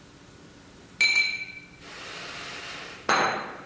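Two sharp clinking knocks about two seconds apart, as a hard object is struck. The first rings briefly with a high tone, and a steady hiss of about a second follows each knock.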